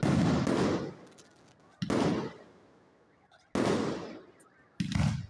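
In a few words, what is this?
fireworks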